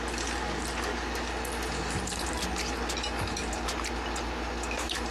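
Eating at a table: scattered soft clicks and taps of chopsticks on bowls and dishes over a steady low hum.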